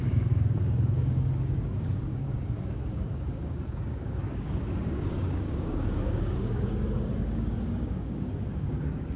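Street traffic: vehicle engines running and passing close by, with one engine's pitch rising about four and a half seconds in.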